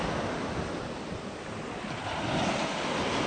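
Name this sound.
surf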